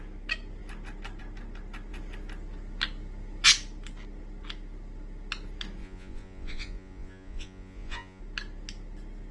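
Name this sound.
budgie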